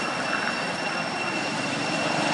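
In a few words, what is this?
traffic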